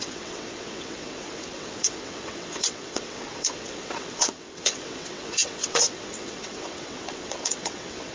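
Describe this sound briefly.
Scattered sharp clicks and snips of side cutters cutting the wires of the old BMS board off a 36 V lithium-ion battery pack, with small clicks of handling in between.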